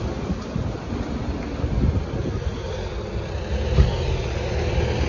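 Road traffic on a town street: vehicles driving past with a steady low rumble.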